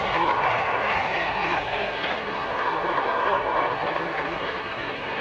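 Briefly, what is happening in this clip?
Steam-hauled vintage train running along the track: a steady rushing rumble.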